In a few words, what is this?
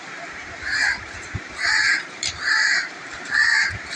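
bird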